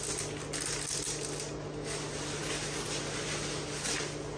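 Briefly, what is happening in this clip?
Light scattered crinkles and rustles of parchment paper and a paper towel under gloved hands handling raw butterflied milkfish on a baking tray, over a steady low hum.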